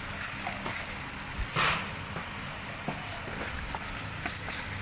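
A few scattered clicks and knocks from a Makita brush cutter being handled, over faint background noise. The loudest knock comes about two seconds in.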